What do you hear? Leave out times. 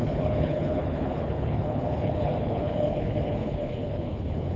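Car driving slowly, a steady low rumble of engine and road noise.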